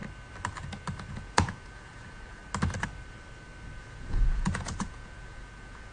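Computer keyboard typing: short runs of keystrokes separated by pauses, with one key struck harder about a second in.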